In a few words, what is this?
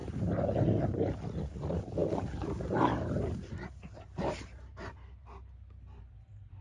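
dog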